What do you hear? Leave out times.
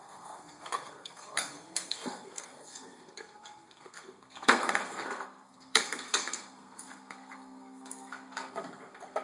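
A Great Dane crunching ice cubes in his jaws.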